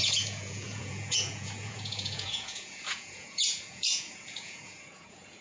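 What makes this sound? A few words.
lovebird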